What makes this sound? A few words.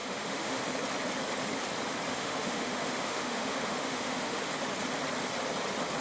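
stream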